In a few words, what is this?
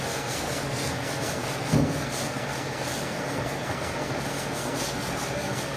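knife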